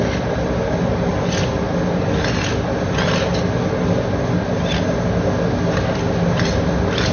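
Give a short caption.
Metal spatulas scraping and tapping over a frozen sheet of ice cream on the steel plate of a rolled-ice-cream cold plate, in short irregular strokes. A steady hum from the machine runs underneath.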